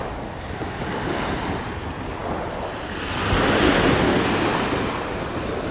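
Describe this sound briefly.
Surf breaking and washing up the beach.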